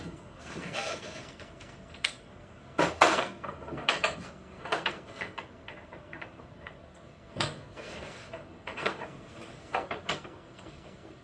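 Parts of a Lavazza Espresso Point EP 2100 capsule coffee machine being handled and fitted inside its opened housing: a string of irregular clicks, knocks and rattles, loudest about three seconds in.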